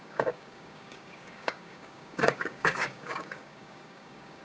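Putty mixed with iron filings being kneaded and pulled in gloved hands: a few faint sticky clicks and snaps, with a quick cluster of them about two and a half to three and a half seconds in.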